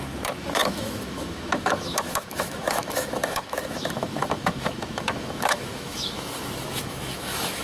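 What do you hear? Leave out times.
Scattered clicks and rattles of hand work on the plastic tail section of a Honda CBF125 motorcycle: a screwdriver turning a screw home.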